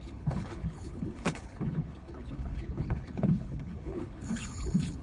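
Steady low rumble of a fishing boat with water around the hull, and irregular knocks and clicks of rod-and-reel handling as a hooked fish is reeled in. A brief high-pitched buzz comes about four seconds in.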